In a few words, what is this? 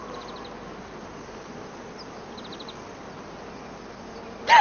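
insects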